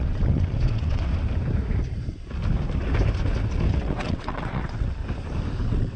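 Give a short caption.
Wind buffeting a helmet-mounted GoPro's microphone on a fast mountain-bike descent, over a steady low rumble of tyres and bike on rough, rocky trail ground.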